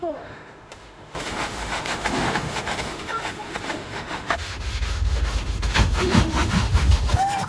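A Dishmatic soap-dispensing brush scrubbing a soapy plastic wheelie bin, in quick back-and-forth strokes. The scrubbing starts about a second in.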